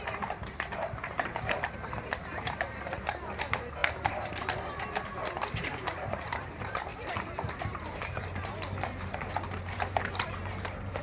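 Horses' hooves clip-clopping on asphalt as horse-drawn carriages pass at a walk, the strikes coming as many irregular sharp clicks, over a murmur of crowd voices.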